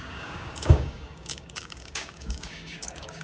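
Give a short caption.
A raw egg being cracked open: two sharp taps of the shell.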